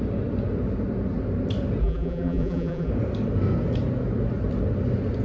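Steady low rumble of background noise, with a few faint clicks and squishes of people eating by hand, tearing roti and chewing.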